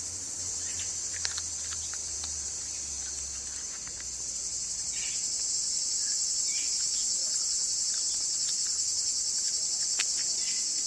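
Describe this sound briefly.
Steady high-pitched chorus of insects, with a few short sharp clicks scattered through it from the cat crunching a raw chicken neck.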